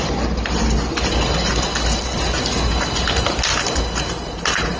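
Slime being squished and worked by hand in a plastic tub: soft, sticky crackling, with two sharp pops about a second apart near the end.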